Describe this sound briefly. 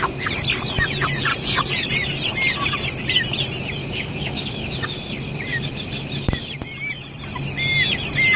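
Two-month-old chickens peeping as they settle to roost for the night.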